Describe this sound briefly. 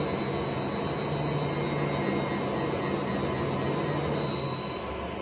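Three-phase induction motor running on a just-repaired Allen-Bradley PowerFlex 755 variable-frequency drive during its test run: a steady electric hum with a thin high whine over a fan-like rush.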